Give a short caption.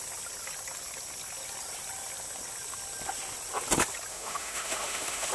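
Shallow stream running over stones, with water splashing and pouring off wet clothes as they are dunked and lifted.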